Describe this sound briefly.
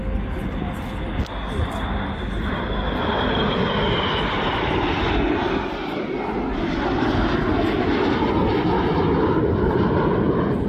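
Jet engines of a formation of four display jets flying past.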